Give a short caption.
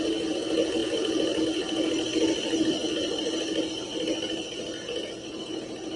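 Vintage electric sewing machine stitching a seam.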